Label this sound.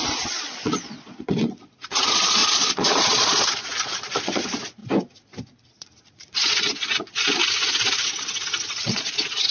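electric drill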